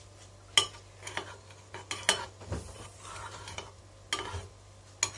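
Metal spoon stirring honey-water syrup in a ceramic bowl, with several irregular clinks against the bowl's sides.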